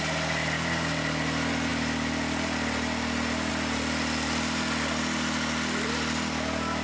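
Can-Am Maverick X3's turbocharged three-cylinder engine idling steadily with its charge tubes off. It is being run up to temperature to listen for a knock suspected after a coolant overheat.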